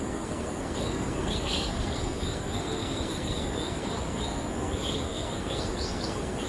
Koto island, Taiwan - Birds and the waves
Birds singing, Sound of the waves
Zoom H2n MS +XY
Taitung County, Taiwan